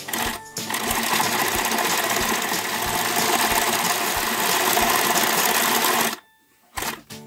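Electric sewing machine running steadily, stitching through sock fabric; it starts about half a second in and stops suddenly near the end.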